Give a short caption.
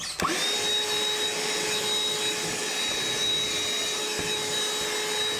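Handheld vacuum cleaner switched on.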